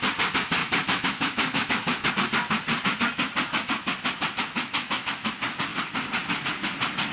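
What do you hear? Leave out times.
Steam locomotive working a passenger train past at speed.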